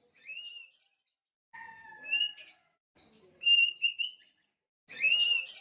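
Sooty-headed bulbul singing: four short whistled phrases, each with quick upward slurs, coming about every second and a half.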